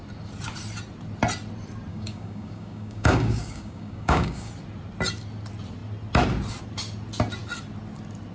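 A Chinese cleaver chopping bone-in chicken legs into pieces on a thick wooden chopping block: about six irregularly spaced chops, three of them hard blows. A faint steady hum runs underneath.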